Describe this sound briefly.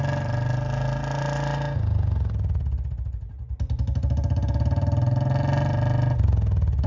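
Royal Enfield Bullet 350's single-cylinder engine running through a free-flow bend pipe and short-bottle silencer, blipped up and down in repeated revs.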